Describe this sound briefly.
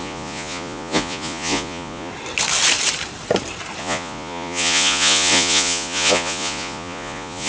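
Dead wood logs and branches knocking and clattering against each other at irregular intervals as they are handled and laid onto a pile.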